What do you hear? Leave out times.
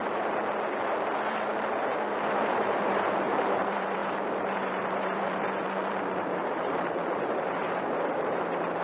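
Radio-controlled model airplane's motor and propeller running, heard from a camera mounted on the plane, under a loud steady rush of wind over the microphone.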